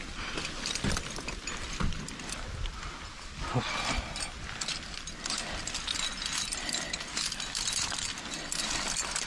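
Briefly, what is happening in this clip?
Ice-climbing hardware on a harness rack jangling: carabiners, quickdraws and ice screws clinking as the climber moves.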